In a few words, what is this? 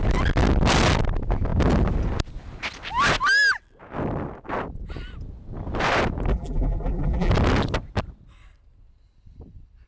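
wind noise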